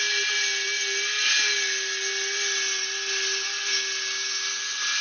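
DeWalt corded circular saw cutting quarter-inch plywood to size: a steady motor whine over a hiss.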